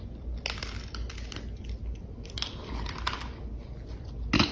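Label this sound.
cat eating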